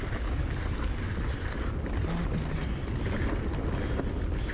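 Mountain bike descending a loose dirt trail at speed: a steady, dense rumble of wind buffeting the microphone and the tyres rolling over the dirt, with frequent rattling clicks from the bike.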